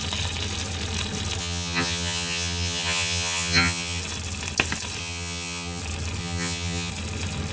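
Chicken wings sizzling steadily in hot oil in a frying pan, with a handful of sharp clicks as wooden chopsticks knock against the pan while lifting the wings out.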